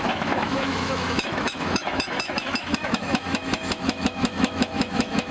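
Kato HD1430 excavator engine running, then about a second in its CMB RB26 hydraulic rock breaker starts hammering on dolomite rock with a rapid, even run of blows, about five a second, over the engine.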